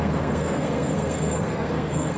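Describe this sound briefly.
Express passenger coaches rolling past at speed, the wheels clacking sharply over rail joints.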